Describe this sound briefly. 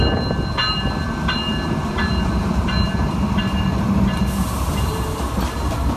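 Train passing with a steady low rumble.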